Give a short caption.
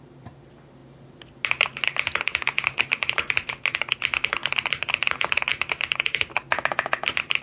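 Fast, continuous typing on a Qwertykeys QK80 mechanical keyboard with lubed Bsun Raw linear switches, PBT keycaps, a polycarbonate plate and foam-filled case. A single click comes first.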